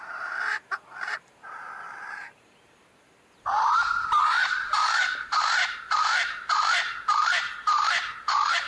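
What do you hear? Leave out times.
Swainson's spurfowl calling: bouts of harsh, swooping notes, the longest a fast run of about ten in a row.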